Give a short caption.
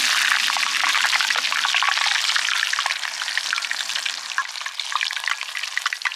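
A whole chicken deep-frying in hot oil in a cast-iron pot: a dense, steady sizzle with fine crackling that starts suddenly as the chicken goes into the oil.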